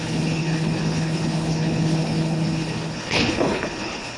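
Refrigerator door shut with a thud a little over three seconds in, followed by a few light clicks. Under it runs a steady hum, which drops away once the door is closed.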